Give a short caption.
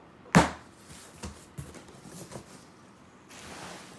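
Cardboard shipping box being opened by hand.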